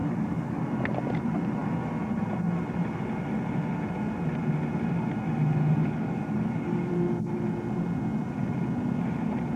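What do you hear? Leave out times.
Steady low rumble of distant city traffic heard from high above the street.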